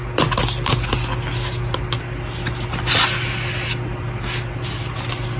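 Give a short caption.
Handling sounds of a phone and a soft silicone card-slot case: a few sharp taps and clicks.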